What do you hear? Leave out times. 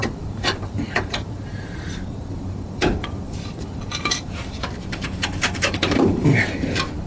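Irregular metal clinks and knocks of hand-worked shock absorber mounting hardware and tools under a motorhome.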